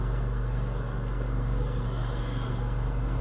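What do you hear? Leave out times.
A steady low hum.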